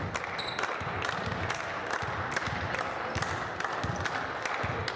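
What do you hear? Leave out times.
Volleyballs being struck and bouncing on a sports-hall floor.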